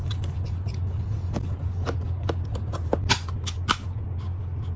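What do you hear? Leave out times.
Irregular sharp plastic clicks, snaps and taps with rustling in between, as a DJI Mini 3 Pro drone's plastic shell and parts are handled and pried apart by gloved hands. A steady low hum runs underneath.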